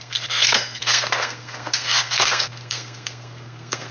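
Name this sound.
street ambience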